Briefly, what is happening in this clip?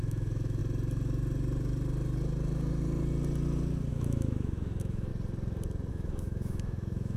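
Royal Enfield Classic 350's single-cylinder engine running steadily under way, heard from the rider's seat.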